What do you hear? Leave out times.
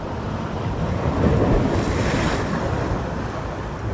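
Sea waves washing and foaming against shoreline rocks, surging and easing several times, with wind buffeting the microphone.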